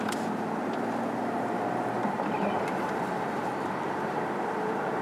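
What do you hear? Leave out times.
Steady road and engine noise inside the cabin of a BMW 7 Series driving at speed.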